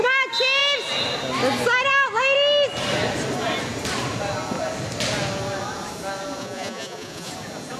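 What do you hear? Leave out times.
Volleyball being struck in a gym: a few sharp thuds.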